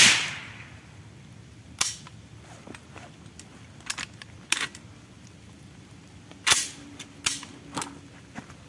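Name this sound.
shotgun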